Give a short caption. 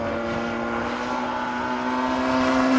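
Radio-control model airplane flying overhead.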